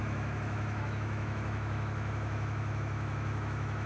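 Passenger boat's engine running steadily under way, a loud, constant low hum heard from on board.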